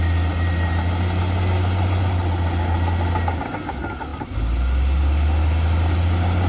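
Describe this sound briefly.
Diesel engines of heavy earthmoving machinery running steadily, their low note dipping and rising a couple of times as the machines work.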